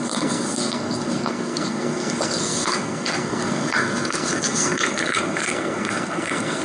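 A pug biting and chewing watermelon: irregular wet crunches and smacks, sparse at first and coming thick and fast from about halfway through.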